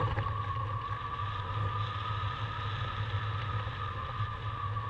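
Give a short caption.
Airflow over a chasecam trailing a paraglider in flight: a steady low rush of wind with a steady high tone that wavers slightly in pitch.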